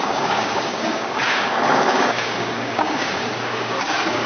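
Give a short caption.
Kitchen utensils knocking and clattering during food preparation at a street-food stall, a string of short sharp knocks over a steady noisy background and a low hum.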